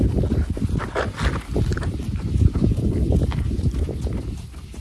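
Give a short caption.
A cloth and a foam pad rubbing over car paint by hand: irregular, soft swishing strokes.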